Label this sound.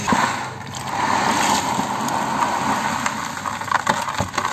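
sand in water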